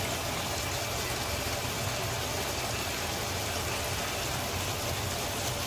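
A steady low hum with an even rushing noise over it, unchanging, and no distinct clicks or beeps.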